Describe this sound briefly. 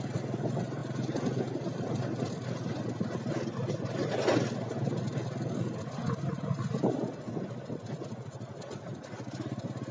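Motorcycle engine running steadily while riding, with wind rushing over the microphone.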